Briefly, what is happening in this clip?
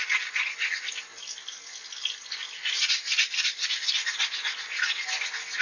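Wet sanding a stone model by hand with 220-grit waterproof sandpaper under a running tap.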